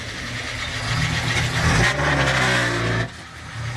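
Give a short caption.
A small dump truck's engine running and revving up and down over and over while it tips its load of soil, the sound breaking off briefly a few times.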